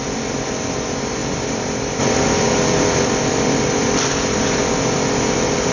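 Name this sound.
laser engraver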